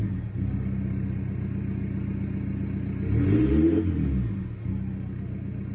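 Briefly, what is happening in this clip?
2012 Volkswagen Golf TDI's 2.0-litre four-cylinder turbodiesel, with aftermarket downpipe, EGR delete and muffler box removed, cold-started.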